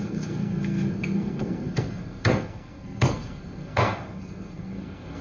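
Kitchen knife chopping pufferfish into pieces on a round wooden chopping board. Three sharp knocks of the blade striking the board come a little under a second apart, with lighter taps between, over a steady low hum.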